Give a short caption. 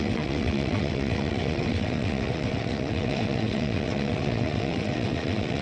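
Kitchen oven running with a loud, steady mechanical drone and hum, a noise the owners say the oven has made since they moved in and that needs a repairman.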